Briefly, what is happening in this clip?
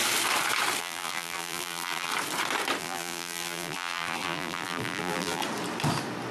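Thin plastic bag crinkling and rustling in irregular bursts as it is handled.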